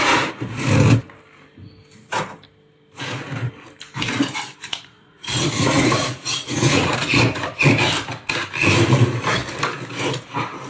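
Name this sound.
freezer frost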